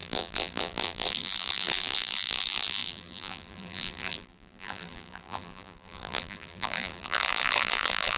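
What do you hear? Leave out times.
Close-up crinkling and rustling of plastic candy wrappers and a small cardboard box being handled and opened, with tearing of the packaging. It comes in several bouts of dense crackling separated by brief pauses.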